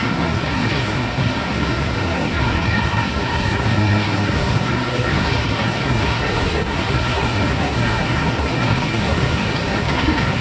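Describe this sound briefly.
Freight train cars rolling past: a steady rumble of steel wheels on rail, with several steady high-pitched tones ringing over it.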